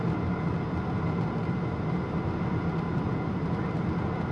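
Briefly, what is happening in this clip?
Steady cabin noise of a Boeing 777-200ER in flight: an even rush of engine and airflow noise under a few faint steady whining tones.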